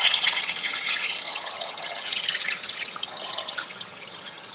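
Water being poured into a glass bowl of sliced radishes, splashing and running steadily, then tapering off near the end.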